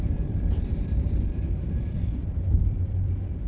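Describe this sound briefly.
Passenger train running on the rails, heard from inside the carriage as a steady low rumble.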